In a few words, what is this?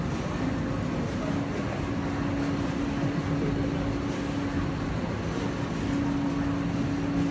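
pick-and-place machine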